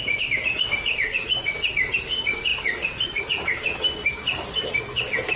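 Bird chirping: a fast run of short two-note chirps, each dropping in pitch, about three a second. It cuts off suddenly near the end.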